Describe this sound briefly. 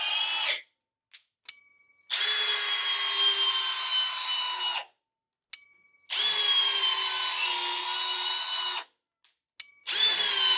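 Hercules cordless hammer drill in drill mode at speed 2, driving long structural screws into wood in several separate runs. The motor whine drops in pitch under load during each run, and each run cuts off abruptly.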